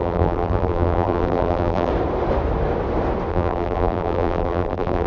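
Train running at speed, a steady rumble heard from inside a carriage.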